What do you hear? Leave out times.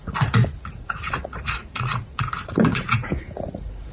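Small metal and plastic clicks and knocks from handling on a tabletop as the nut and the red plastic cover are taken off a pole saw attachment's gear head. Several sharper knocks stand out among the lighter clicks.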